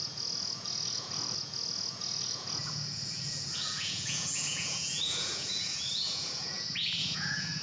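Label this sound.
birds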